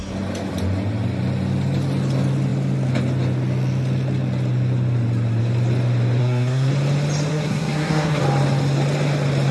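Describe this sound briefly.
Heavy diesel construction machinery running steadily, a low hum that shifts pitch a few times.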